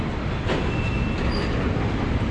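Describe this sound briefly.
Freight train of tank wagons rolling past close by: a steady rumble of steel wheels on rail, with scattered clacks as the wheels cross rail joints and short, high wheel squeals.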